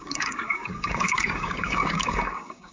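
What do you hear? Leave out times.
Underwater.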